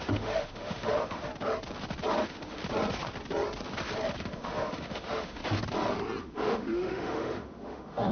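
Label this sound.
commercial audio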